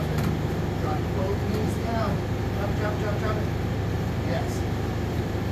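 Steady hum of running fans, with faint voices talking in the background.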